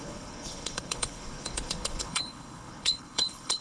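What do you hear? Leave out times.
Tent pegs being hammered into the ground.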